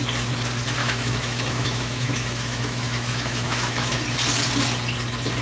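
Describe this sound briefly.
Steady trickle and wash of circulating saltwater aquarium water, over a low, steady hum.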